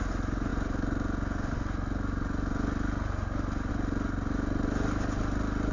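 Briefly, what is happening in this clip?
Trail motorcycle engine running steadily while riding along a muddy lane.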